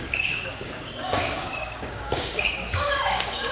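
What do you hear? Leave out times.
Table tennis balls clicking off paddles and tables, many irregular sharp ticks and bounces, with people talking in the background.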